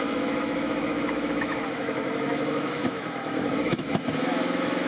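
Off-road buggy's engine running under load, wavering in pitch, as its mud tyres spin and throw mud while it is winched up a mud bank. A couple of sharp knocks come about four seconds in.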